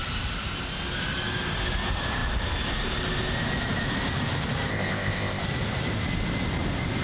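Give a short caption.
Boeing 747's four turbofan engines spooling up from idle to takeoff thrust.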